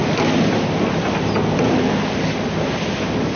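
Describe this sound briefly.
Fishing boat under way: a steady engine hum beneath rushing water, with wind buffeting the microphone.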